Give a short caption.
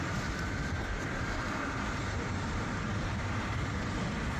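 Road traffic noise: a steady rumble of passing vehicles that swells a few times as vehicles go by.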